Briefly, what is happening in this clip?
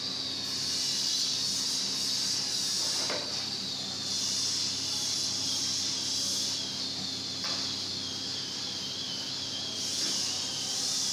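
A steady mechanical hum with a high hiss running underneath, and a few light knocks as plywood boards are handled.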